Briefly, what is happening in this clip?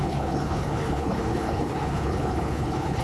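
Diesel engine of a 930 Leopard combine harvester running steadily at close range.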